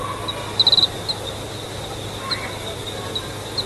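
Small birds chirping in short high calls, with a quick run of four or five chirps about a second in, over a faint steady high tone and a low steady hum.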